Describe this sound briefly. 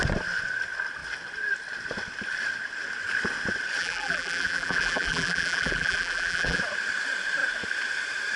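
Steady rush of flowing water on a tube water slide.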